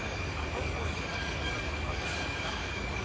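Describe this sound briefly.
Moscow metro train noise at a station platform.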